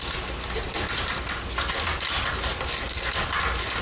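Irregular small metallic clicks and light taps of hardware being handled: a joining plate with T-nuts on its screws being slid and fitted onto an aluminium V-slot extrusion.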